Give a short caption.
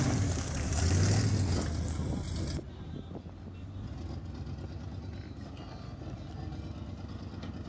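Off-road Jeep engines working under load on rocks.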